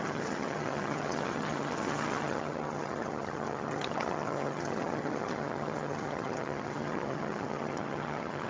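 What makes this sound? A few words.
sea waves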